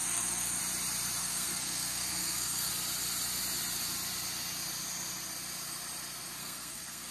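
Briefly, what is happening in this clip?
Wood-Mizer LT40 hydraulic sawmill running as its band saw cuts through a knotty pine log, the engine holding a steady drone.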